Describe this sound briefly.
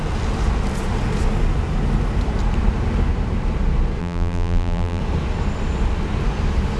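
Steady low road and engine rumble of a car in slow freeway traffic, heard from inside the car's cabin.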